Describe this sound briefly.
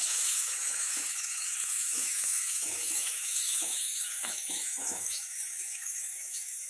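Marinated mutton sizzling in hot oil in a steel kadai.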